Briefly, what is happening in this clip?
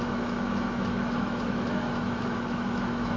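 Rapido air fryer running with its convection fan and heater on, a steady low hum with faint regular ticking over it.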